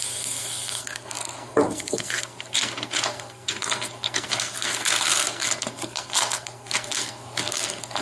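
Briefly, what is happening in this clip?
Aerosol spray-paint can spraying in two long steady hisses, with a few knocks and clatter before them.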